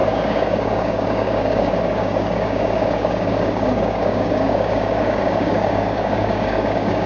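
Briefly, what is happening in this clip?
Single-engine light aircraft's piston engine and propeller running steadily on the ground, heard from inside the cockpit as an even, unbroken drone.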